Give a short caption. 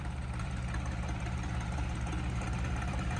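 Sonalika DI 35 tractor's three-cylinder diesel engine running steadily, growing gradually louder.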